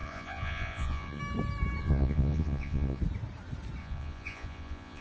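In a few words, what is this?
rooster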